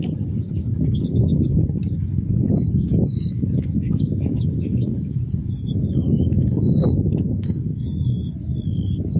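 Wind buffeting the microphone in an uneven low rumble, with a bird repeatedly giving short downward-sliding whistles over it and a steady high-pitched hum behind.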